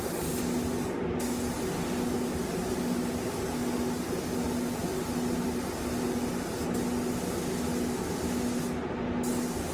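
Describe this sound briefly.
Paint spray booth running with a steady hum, under the hiss of a compressed-air spray gun.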